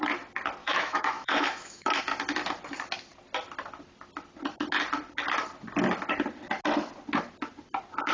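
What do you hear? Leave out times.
A dog licking and crunching ice cubes in its bowl.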